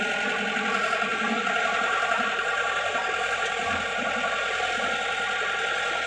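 Hyundai crawler excavator's diesel engine running steadily under load as it digs, with a steady mechanical drone.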